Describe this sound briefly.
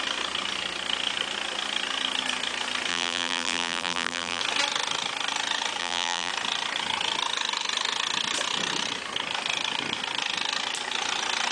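Off-road vehicle's engine running at low speed as it crawls over a deeply rutted dirt trail, heard from inside the cab, its note rising and falling repeatedly with the throttle, with scattered low knocks.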